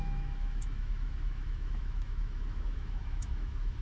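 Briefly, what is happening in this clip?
2012 Honda Civic Natural Gas 1.8-litre four-cylinder engine idling with a misfire on cylinder 3 (code P0303), a steady low rumble heard from inside the cabin.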